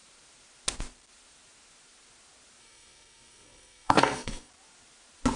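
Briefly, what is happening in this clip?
Brass Yale rim cylinder being worked with a pick in its keyway: five short clusters of sharp metal clicks and taps, spaced irregularly over a steady hiss.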